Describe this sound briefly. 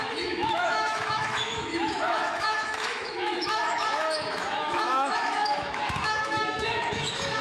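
Basketball game in a sports hall.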